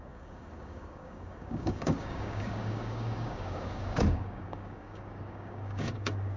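A car door clicking open, then slammed shut about two seconds later, the loudest sound here. Two light clicks follow near the end, over a low steady hum.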